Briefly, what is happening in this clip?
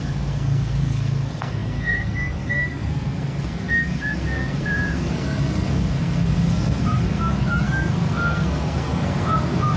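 A person whistling a slow tune of short notes that wander up and down in pitch, over a steady low rumble.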